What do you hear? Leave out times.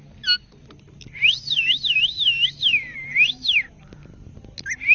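Rose-ringed parakeet making shrill whistled calls. A few short calls come first.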